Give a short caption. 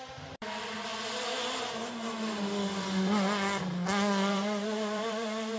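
Rally car engines accelerating hard past the camera one after another, the pitch climbing and dropping back with each gear change. The sound jumps abruptly several times where clips are cut together.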